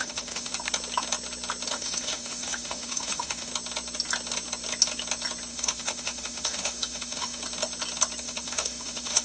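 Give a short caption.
GE / Black & Decker Spacemaker 10-cup drip coffee maker brewing: rapid, irregular clicking and sputtering pops over a steady hum.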